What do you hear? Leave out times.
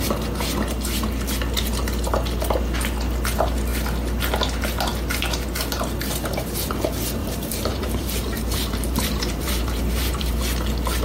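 Dog eating the flesh out of a half watermelon rind: chewing and biting, with many small scattered clicks.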